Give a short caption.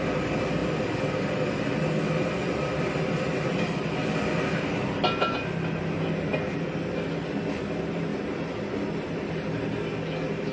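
Wok stove's gas burner running at full flame with a loud, steady rushing noise.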